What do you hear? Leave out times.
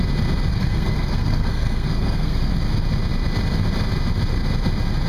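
Helicopter in flight heard from inside the cabin: a steady, loud drone of engine and rotor, with a thin steady whine above it.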